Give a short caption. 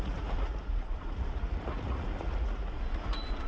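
Nissan Pathfinder running under load while crawling over rocks: a steady low rumble with wind buffeting the microphone, and a few scattered knocks.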